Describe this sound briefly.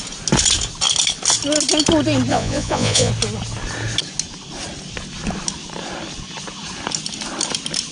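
Irregular clicks, scrapes and metallic clinks of a climber working up a steep sandstone face on a fixed rope: shoes scuffing the rock and clipped-in metal gear such as a carabiner clinking.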